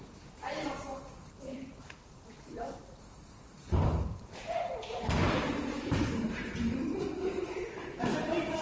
Quartier du Biéreau, Ottignies-Louvain-la-Neuve, Belgique - Playing football
Sunday afternoon, annoyed children play football in a huge hall with loud reverb.